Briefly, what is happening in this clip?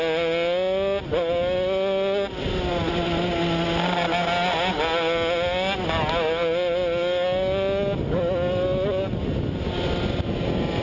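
Honda CR125 two-stroke single-cylinder engine of a shifter kart pulling hard through the gears, its pitch climbing and dropping back with each upshift.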